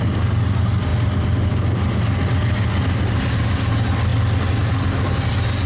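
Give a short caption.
BNSF diesel freight locomotives passing close by, their engines running with a steady low drone.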